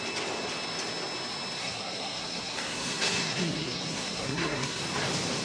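Mechanical bin lifter hoisting and tipping a stainless-steel bin of medical waste over a shredder hopper: a steady machine noise with a faint high whine, and several louder rattling surges in the second half as the bin swings over.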